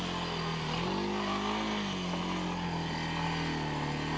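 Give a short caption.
Honda FourTrax ATV's four-stroke engine running under throttle.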